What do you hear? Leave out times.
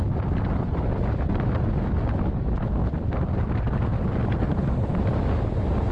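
Rhaetian Railway Bernina train running steadily, a low rumble mixed with wind rushing over the microphone held at the side of the moving train.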